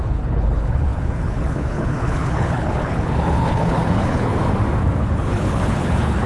East Elmhurst, Queens, NY, USA - Sitting Underneath The LaGuardia Airport Welcome Sign
Traffic intersection at the entrance to LaGuardia Airport
3 March 2017, 14:30